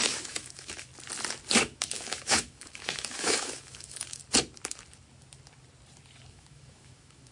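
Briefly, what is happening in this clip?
Glossy slime being stretched, folded and squeezed by hand, making sticky crackling and popping sounds in clusters, with a few quieter stretches between them.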